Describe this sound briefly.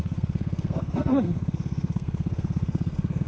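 Honda Biz 100 motorcycle's small single-cylinder four-stroke engine running steadily while the bike is ridden.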